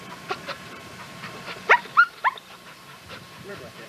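A dog giving short, high-pitched yelps: two faint ones about half a second in, then three louder, quick ones around two seconds in.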